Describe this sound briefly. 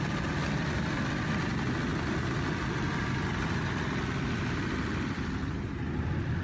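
JCB G220QS 220 kVA silent diesel generator's engine running at a steady speed, the set generating about 400 volts.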